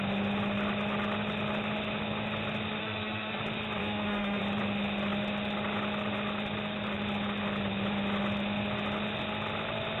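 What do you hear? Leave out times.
Motorcycle engine droning at a steady cruise under wind and road noise, heard from on board.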